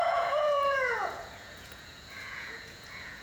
Soundscapes > Other
AMB-Morning,Rooster,Cricket,PeopleWalk,BikePass-Kathmandu,Nepal-11Jul2025,0446H
Morning ambience with rooster, cricket, crow, and other birds, people and motorbike passing - recorded with iPhone 14 internal microphone. Recorded in Satungal, Kathmandu, Nepal.
AMB, Bike, Cricket, Kathmandu, Morning, Nepal, People, Rooster, Walking